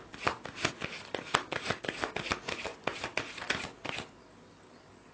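A tarot deck being shuffled by hand: a rapid, uneven run of card-on-card slaps and flicks, several a second, that stops about four seconds in.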